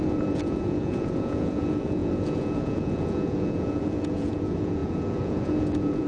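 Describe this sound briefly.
Airbus A340-600's Rolls-Royce Trent 500 turbofan engines running at takeoff power, heard inside the cabin: a loud, steady engine noise with several held tones. A few faint clicks come through.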